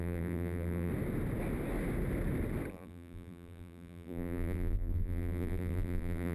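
Wind buffeting the microphone of a camera carried by a paraglider in flight, a loud low rumble that drops away for about a second and a half near the middle, then comes back.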